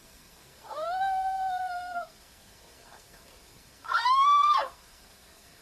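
A woman's high-pitched excited squeals, twice: the first held at an even pitch for about a second, the second a few seconds later higher and louder, rising then falling.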